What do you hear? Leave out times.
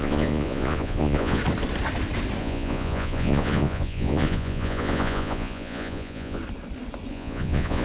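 A steel hardtail mountain bike ridden along a dirt singletrack: a steady rumble of knobby tyres on dirt, with chain and frame clatter over the bumps.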